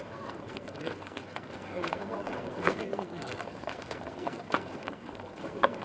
Rotterdam Marathon 2012, right after provision post. Directional mic pointing at the feet of the runners.
Charlois, The Netherlands, 15 April